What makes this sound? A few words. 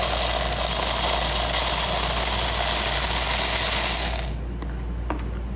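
polishing machine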